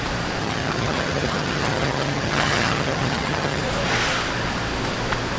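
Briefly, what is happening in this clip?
A plastic sheet crinkling in short rustles as hands spread shredded radish garnish across a plastic-lined platter, over a steady low hum and background chatter.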